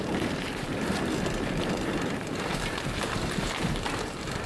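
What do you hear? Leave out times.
Giant Faith 2 26-inch downhill mountain bike rolling fast down a dirt trail covered in dry leaves, tyres crunching over the litter, with several sharp clicks and rattles from the bike and the ground.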